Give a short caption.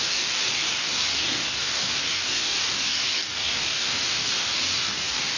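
Steady rainfall: an even, unbroken hiss of rain, brightest in the upper range.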